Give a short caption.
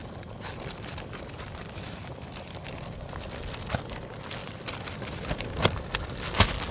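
Things being handled at close range: a soft crinkling and rustling.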